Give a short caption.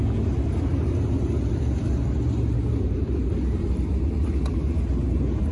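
Pure Stock dirt-track race car engine running on the track, heard from inside the cockpit.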